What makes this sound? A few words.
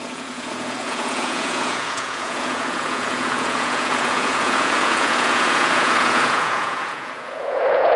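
car engine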